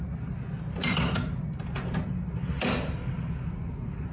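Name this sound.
air conditioner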